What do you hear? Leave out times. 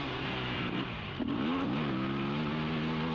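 Engine of an off-road vehicle running under throttle on a gravel road, its pitch rising and falling with the throttle.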